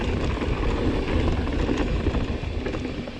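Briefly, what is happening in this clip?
Mountain bike being ridden along a dirt singletrack trail: tyres rolling over dirt and roots in a steady rushing noise, with many small rattles and knocks from the bike throughout.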